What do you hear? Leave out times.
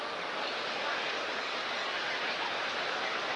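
Large stadium crowd, a steady, even hubbub with no distinct cheers or claps standing out.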